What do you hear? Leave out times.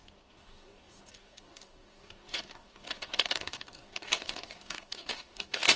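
Plastic and metal clicking and clacking at an opened Toshiba M751 VCR's tape deck, over a faint steady hum.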